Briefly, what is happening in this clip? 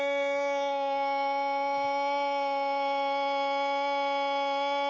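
Spanish-language football commentator's long drawn-out goal call.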